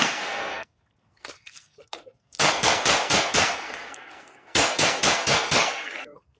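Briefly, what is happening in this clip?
A 9mm semi-automatic pistol fired: two single shots.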